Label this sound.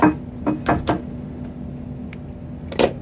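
microwave oven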